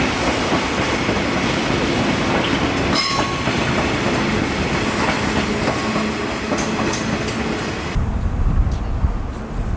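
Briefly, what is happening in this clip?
A 189 series electric train running on rails.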